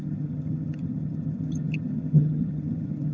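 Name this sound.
laptop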